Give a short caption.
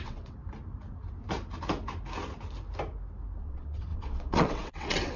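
Large cardboard mailing package being opened by hand: irregular scraping, rustling and clicking of cardboard and packing tape.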